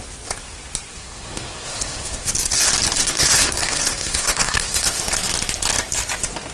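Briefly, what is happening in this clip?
Trading card packs being torn open and the cards handled.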